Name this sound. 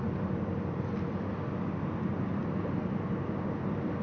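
ship engine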